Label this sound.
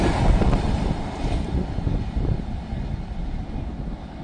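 passing train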